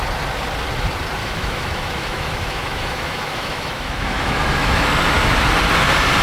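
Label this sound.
truck engine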